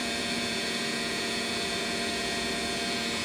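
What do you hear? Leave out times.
Steady whirring hum with several high, unchanging whine tones from a spinning Seagate 5.25-inch full-height SCSI hard drive, mixed with computer cooling fans.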